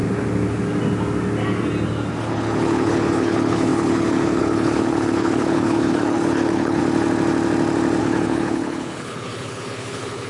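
Steady drone of a tugboat's engine-room machinery: an even hum with a low tone and a higher one held level. It drops sharply in level about nine seconds in.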